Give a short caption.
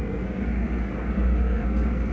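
Low, steady rumble of approaching diesel locomotives, slowly growing louder.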